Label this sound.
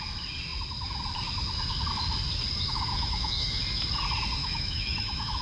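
insects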